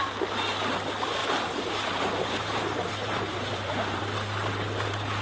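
Steady noise of wind and lake water at the shore, with a steady low hum underneath and faint, indistinct voices in the distance.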